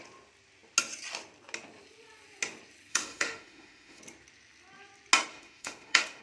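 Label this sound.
spatula in wok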